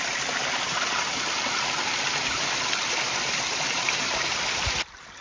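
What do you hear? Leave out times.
Footsteps on dry leaves and sticks.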